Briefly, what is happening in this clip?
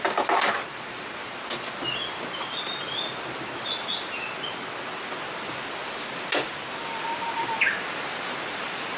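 Sharp clicks and taps as a steel tape measure is handled against a wooden frame.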